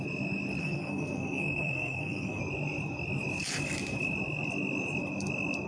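Crickets trilling, one steady high continuous note, faint. A single short click a little before four seconds in.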